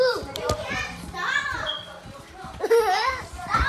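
Children's high-pitched excited cries and squeals during a chasing game, several in a row with sharp rises and falls in pitch, mixed with a couple of short knocks.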